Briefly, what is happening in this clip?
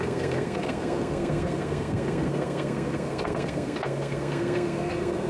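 Vehicle engine running steadily, heard from inside a car cabin following a motor grader on a gravel road.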